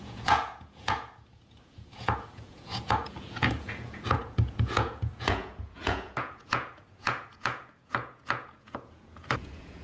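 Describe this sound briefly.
A kitchen knife chopping green onion and shiitake mushrooms on a wooden cutting board: quick runs of sharp knocks with short pauses between them.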